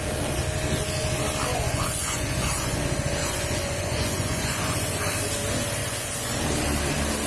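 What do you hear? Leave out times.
Pressure washer running steadily, its motor humming with a steady whine under the hiss of the high-pressure jet spraying onto a car's body panels and wheel.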